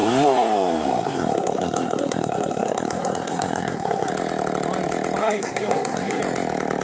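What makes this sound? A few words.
chainsaw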